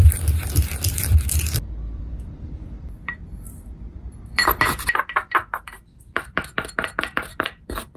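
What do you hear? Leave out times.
Utensils clinking against a stainless steel mixing bowl as noodles are tossed with sauce.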